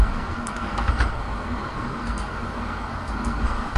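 Scattered light clicks from a computer mouse and keyboard, with a duller, heavier knock near the end.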